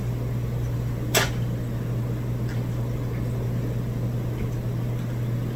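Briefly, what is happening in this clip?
Steady low hum of room tone.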